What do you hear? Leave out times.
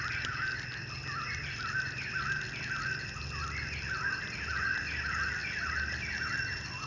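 Birds chirping in quick, busy calls, with a steady high-pitched hum underneath.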